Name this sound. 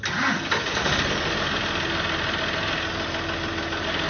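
tractor engine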